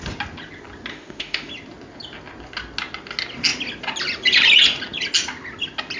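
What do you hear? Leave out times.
Budgerigars chirping and chattering in short calls, with several louder bouts of calling.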